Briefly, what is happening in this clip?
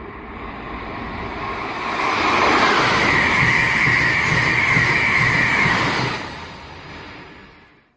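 Amtrak Acela Express electric trainset passing through on the near track.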